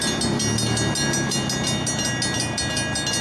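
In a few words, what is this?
freight train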